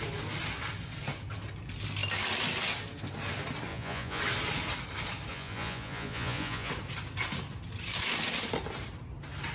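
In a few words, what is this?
LEGO bricks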